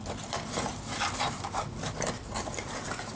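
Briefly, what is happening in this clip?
Thin, unglued wooden box panels with finger joints clicking and scraping against each other as they are fitted together by hand, in many irregular light knocks.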